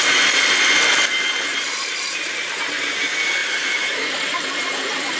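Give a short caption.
Electric hand mixer running steadily, its beaters whisking eggs into creamed butter and sugar for cookie dough.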